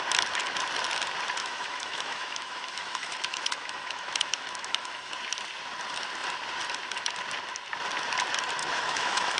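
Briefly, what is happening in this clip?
Steady hiss of rain and wet road while riding a scooter in the rain, with many sharp ticks of raindrops striking close to the microphone and a thin steady whine underneath.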